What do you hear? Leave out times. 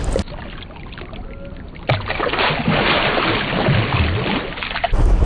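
Wind buffeting the microphone and lake water sloshing beside a boat, with a splash as a smallmouth bass is let go back into the water.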